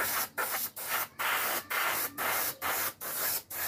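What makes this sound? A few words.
airbrush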